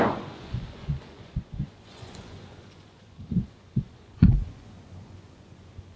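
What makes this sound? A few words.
footsteps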